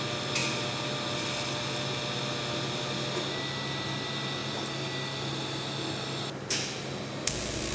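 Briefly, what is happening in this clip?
TIG welding arc running steadily with a low, even hum.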